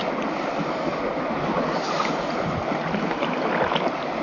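Shallow river water running steadily, an even rushing sound, with a few faint clicks.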